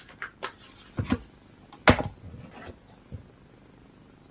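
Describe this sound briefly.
A small harmonica case being handled and opened and the harmonica taken out: several sharp clicks and knocks.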